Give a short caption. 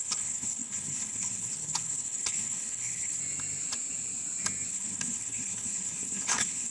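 Steady high-pitched chorus of crickets and other insects in the field grass, with a scatter of light clicks and knocks from the bolt-action rifle being handled at the bench.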